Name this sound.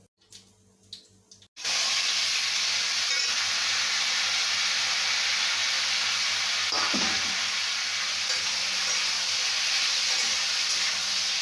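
frying pan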